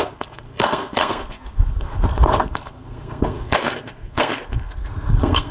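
Pistol shots fired at irregular intervals in a string of about eight, some in quick pairs about a third of a second apart.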